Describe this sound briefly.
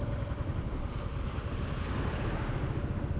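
Royal Enfield Classic 350's single-cylinder engine running as the bike rides along, a rapid low beat.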